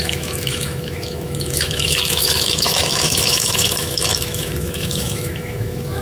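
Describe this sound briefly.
Water poured from a plastic measuring jug onto banana-leaf-wrapped sticky rice parcels in a pot, splashing and trickling.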